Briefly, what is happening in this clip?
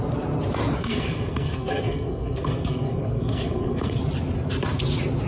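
Tennis balls struck by rackets and bouncing on a hard court during doubles play.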